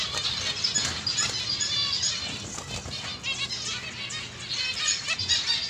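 Small caged finches chirping with many short, high calls, mixed with some wing flutter.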